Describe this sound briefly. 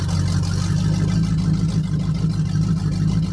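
Old hot rod's engine running at low speed, heard from inside its open cab as it cruises slowly.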